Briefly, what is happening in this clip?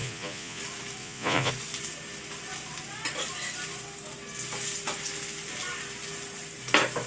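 Onion paratha sizzling in oil on a flat tawa, a steady frying hiss. Sharp knocks of a utensil against the pan come several times.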